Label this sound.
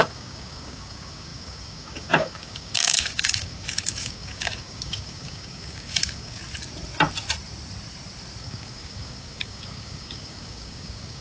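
clatter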